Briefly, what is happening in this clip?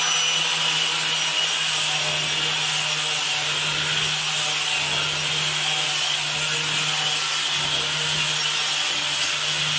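Angle grinder with a flap sanding disc sanding a soot-blackened oak ceiling beam.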